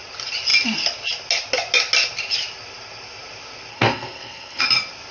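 Metal spoon clinking against a glass mixing bowl as a salad is stirred. Quick clinks for about three seconds, then a lull, then one loud knock just past three and a half seconds in and a smaller one a second later.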